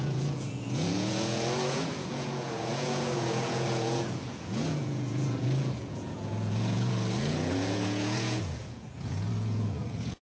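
Mud-bogging vehicle's engine revving hard over and over, its pitch climbing and dropping several times as the throttle is worked, until the sound stops abruptly near the end.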